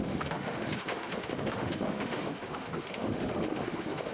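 Irregular quick taps and slaps of freshly caught torpedo scad flapping on the boat deck, over the steady running of the boat's engine.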